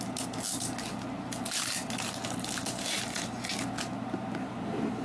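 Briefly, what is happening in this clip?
Foil Pokémon booster pack wrapper being torn open and crinkled.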